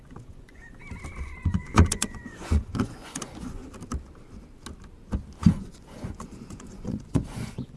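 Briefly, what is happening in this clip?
Plastic clicks, taps and rubbing as the Audi's third brake light housing is handled and pressed into its clips along the rear window, with a few short squeaks.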